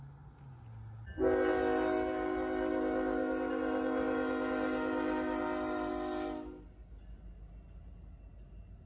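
Diesel locomotive air horn sounding one long, steady blast of about five seconds that starts abruptly, over the low rumble of a passing train that continues after the horn stops.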